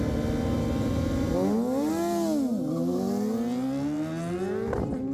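Sport motorcycle engine at a drag strip, held at a steady note, then from about one and a half seconds in revving up and dipping before climbing steadily under full throttle, with a sharp drop in revs at a gear change near the end.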